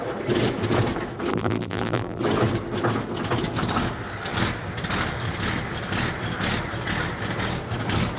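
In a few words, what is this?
engine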